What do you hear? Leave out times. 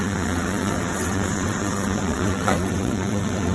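Muller Martini perfect binding line running, its Astro counter stacker delivering stacks of bound books.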